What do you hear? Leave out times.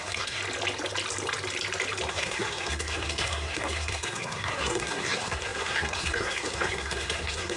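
Water pouring from a fountain spout and an inlet pipe into a small garden fish pond, splashing steadily.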